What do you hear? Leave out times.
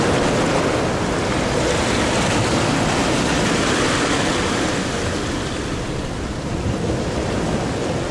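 Sea surf washing onto a sandy beach.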